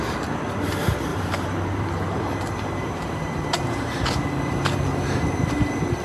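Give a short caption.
Outdoor urban background: a steady low hum of distant traffic, with a few faint ticks and a faint steady high tone.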